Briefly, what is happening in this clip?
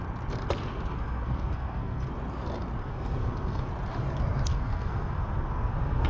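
Wind buffeting the microphone of a moving action camera.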